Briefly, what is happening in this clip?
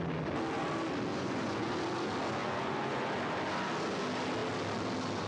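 Several stock car engines running at speed around a dirt oval, a steady drone of engines at different pitches that shift as the cars go by.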